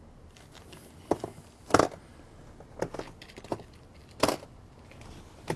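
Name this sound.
clicks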